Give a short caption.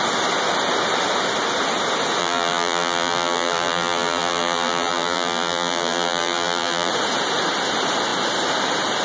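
Heavy hurricane rain falling in a steady, even hiss.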